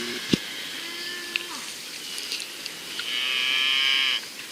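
Cattle mooing, faint: a low moo trailing off in the first moments, a short one at about a second in, and a louder, higher, drawn-out bawl lasting about a second from a little after three seconds in.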